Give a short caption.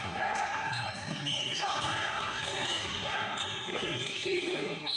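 Live basketball play in a reverberant gym: a basketball bouncing on the hardwood floor, sneakers squeaking in short high squeals, and players calling out.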